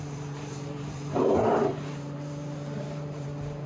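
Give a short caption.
A gloved hand rubbing finish into a pine tabletop: quick, dry rubbing strokes across the wood grain, over a steady low hum.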